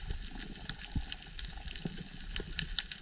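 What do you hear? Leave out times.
Underwater reef sound.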